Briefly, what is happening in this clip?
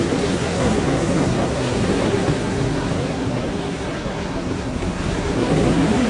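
Small sea waves washing onto a sandy beach.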